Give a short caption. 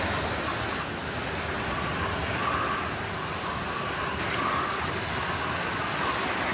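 Small waves washing onto a pebble beach.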